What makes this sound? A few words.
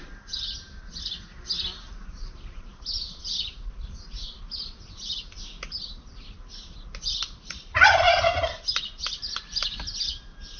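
birds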